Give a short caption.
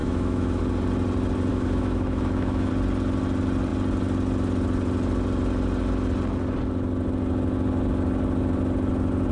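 Steady drone of an Enstrom helicopter's engine and rotor system in flight, heard from inside the cabin: a constant, even hum with a strong steady tone.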